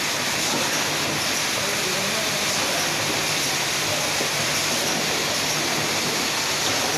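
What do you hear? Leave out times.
Automatic eyedrop bottle packing line running: a steady machine noise from the conveyor and bottle-feeding equipment, with a low steady hum underneath.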